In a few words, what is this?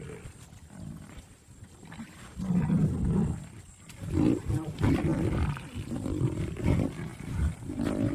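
lion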